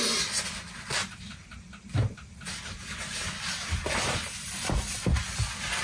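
Paper towel wiping the inside of an empty clear plastic storage tub, with light rubbing and a few knocks of the plastic, the loudest a sharp click about a second in and a cluster of knocks late on.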